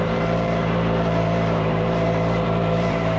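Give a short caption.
Stihl BR600 backpack leaf blower's 64.8cc 4-MIX engine running.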